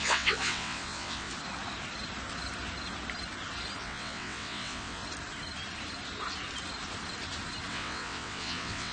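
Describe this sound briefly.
Outdoor ambience at the water's edge.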